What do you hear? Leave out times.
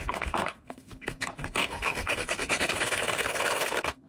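Hacksaw blade sawing through a plastic Keurig K-Cup coffee pod filled with ground coffee.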